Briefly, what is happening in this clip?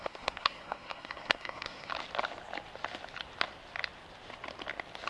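Golden retriever puppy rooting through leafy ground-cover vines.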